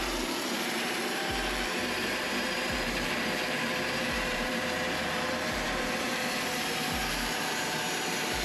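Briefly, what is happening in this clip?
Wood-Mizer LT15 WIDE electric band sawmill running steadily: a dense, even whir with faint whining tones over it.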